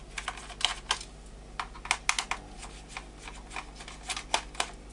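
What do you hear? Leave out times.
Small screwdriver taking out the screws from a laptop's plastic bottom case: irregular clusters of light clicks and ticks.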